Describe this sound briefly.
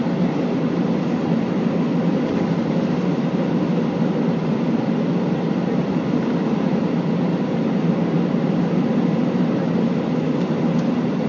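Airbus A319 cabin noise while taxiing: a steady low rumble from the engines at idle and the rolling airframe, with a faint steady whine on top.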